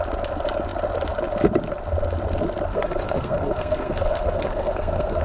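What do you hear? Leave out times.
Muffled underwater sound picked up by a submerged camera: a steady hum over a low rumble of water.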